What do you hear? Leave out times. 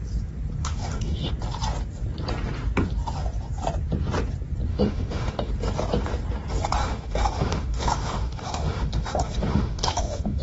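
Soft, powdery ice being chewed close to the microphone: a steady run of quiet, crisp crunches, with one sharper, louder crunch late on.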